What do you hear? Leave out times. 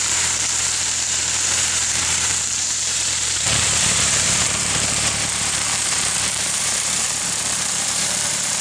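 Tractor engine running steadily while a tractor-mounted rotary orchard weeder's spinning tined rotor churns through grass and soil around the tree trunks.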